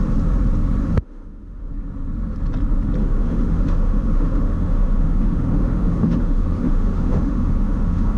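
Personal watercraft's engine running with a steady low rumble, heard from the hull. About a second in there is a click, the rumble drops off sharply, then it builds back up over a second or so.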